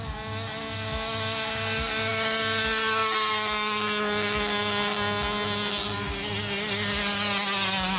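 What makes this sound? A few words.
dirt bike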